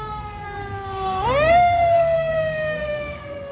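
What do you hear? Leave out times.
Fire apparatus siren, wound up again and again with quick rises, each time coasting slowly down in pitch, typical of a mechanical siren.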